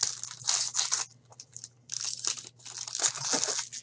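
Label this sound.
card pack wrapper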